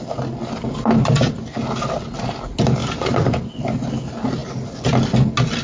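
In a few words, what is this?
spoon stirring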